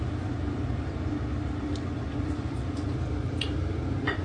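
Steady low background hum with a few faint short clicks, about two and three and a half seconds in and twice near the end, that fit lips pressing and parting over fresh lip gloss.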